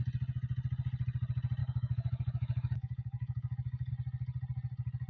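A small engine running steadily with a fast, even putting beat. The higher hiss above it drops away about two and a half seconds in.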